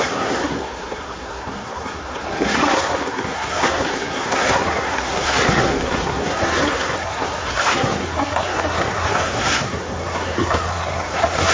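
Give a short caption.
Wading through a river.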